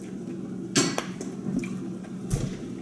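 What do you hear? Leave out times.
Kitchen clatter: a handful of sharp ceramic clinks and knocks as dishes and a ceramic teapot are handled, with a few dull thumps between them. A steady low hum runs underneath.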